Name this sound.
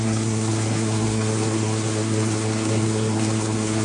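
aircraft engine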